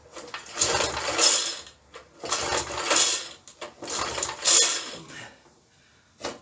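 Recoil starter of a 3.5 hp Briggs & Stratton lawnmower engine pulled three times, the rope rattling out as the engine spins over freely with its spark plug out of the cylinder for a spark test.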